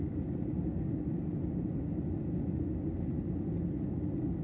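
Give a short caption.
Steady, even rumble of jet engines and airflow heard inside a jet airliner's passenger cabin in flight.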